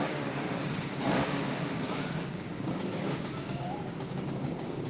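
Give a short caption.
Several racing quad (ATV) engines running together.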